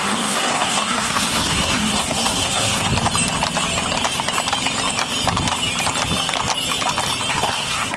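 Hooves of carriage horses clip-clopping on an asphalt road, the hoofbeats of several teams overlapping in a dense, irregular clatter. The sound cuts off sharply near the end.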